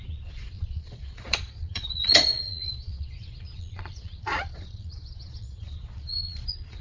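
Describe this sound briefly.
Wooden field gate being opened and gone through: its metal latch and timbers knock and clack several times.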